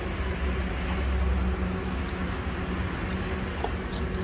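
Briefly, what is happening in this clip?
Sloth bears eating biscuits off a paved floor, with a few sharp crunches as they bite, over a steady low mechanical rumble like a nearby engine running.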